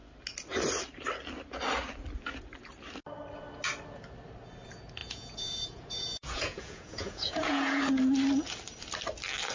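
Watermelon being eaten: wet biting and chewing strokes. After the picture cuts, a short steady-pitched sound about seven and a half seconds in is the loudest event.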